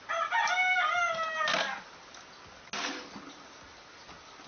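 One long animal call lasting about a second and a half, with a sharp knock just before it and another as it ends.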